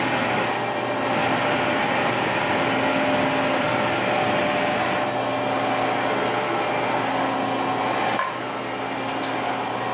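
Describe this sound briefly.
Doosan MX2500 LST multi-axis CNC lathe running through its cycle: a steady mechanical drone with high steady whines from its motors and axes.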